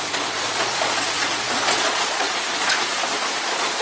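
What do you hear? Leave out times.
Heavy rain falling: a steady hiss with scattered sharp drip ticks.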